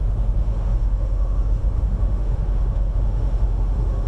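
Steady low rumble of a semi truck's engine and tyres heard from inside the cab while cruising at highway speed.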